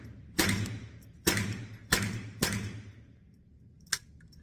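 Remington Nylon 77 semi-automatic .22 LR rifle firing four shots in quick succession, half a second to a second apart, each ringing off in the echo of an indoor range. A faint click follows about four seconds in.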